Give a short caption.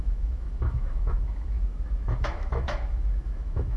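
Alpine coaster sled running down its steel rail track.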